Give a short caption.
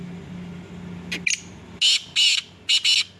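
Caged black francolin calling.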